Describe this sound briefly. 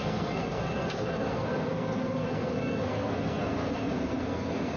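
Norfolk Southern rebuilt GP38-3 diesel locomotive and a single coil car passing close by, engine running and wheels rolling on the rails.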